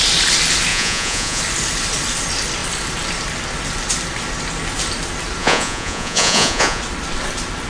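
Hot cast-iron skillet sizzling and crackling steadily as heavy cream goes into the whiskey-and-pepper pan sauce. A few short knocks come past the middle.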